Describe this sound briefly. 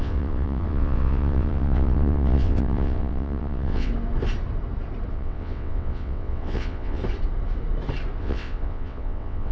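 Colas Class 70 diesel-electric locomotive passing close under power.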